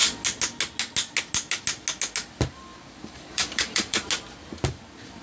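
Ratcheting screwdriver clicking as it is turned back and forth on a screw of a stand fan's motor: a quick run of about a dozen clicks at some five a second, a pause, then about five more.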